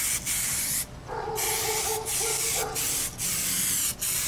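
Aerosol can of white primer spraying onto a motorcycle fairing in a series of short hissing passes, broken by brief pauses. The primer is spraying poorly, spattering little dots onto the panel.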